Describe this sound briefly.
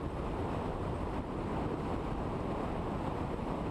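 Steady, loud rush of wind buffeting the microphone of a camera mounted on a 1985 Porsche 911 at track speed, with the car's engine and tyre noise blended underneath.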